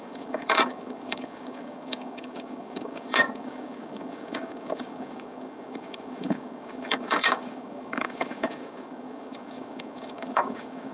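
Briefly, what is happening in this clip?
Cardstock being handled and set down on a cutting mat: scattered sharp taps and paper rustles.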